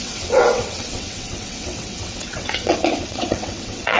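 Spice masala frying quietly in mustard oil in a stainless steel kadhai as salt is added, with a faint sizzle. A steel spatula scrapes and clicks against the pan: a soft scrape under a second in, a quick run of light clicks around three seconds, and a louder scrape just before the end.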